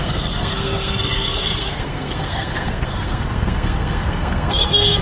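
Busy street traffic noise, a steady low rumble with a faint steady tone for the first couple of seconds and a brief high-pitched tone near the end.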